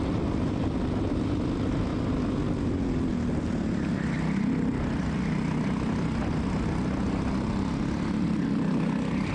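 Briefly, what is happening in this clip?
Racing kart engine running hard at race pace, its buzzing note rising and falling repeatedly as the throttle opens and lifts through the corners, over a constant rush of wind and road noise.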